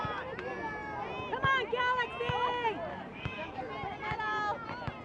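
Several high-pitched voices shouting and calling out across an open soccer field during play, unintelligible and overlapping, with a few sharp knocks among them.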